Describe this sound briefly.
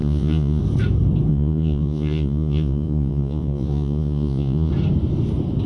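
Gas wok burner running with a steady low rumble, while a metal spatula scrapes and clinks irregularly against the wok, stir-frying greens and egg.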